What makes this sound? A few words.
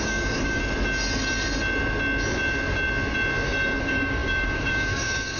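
freight train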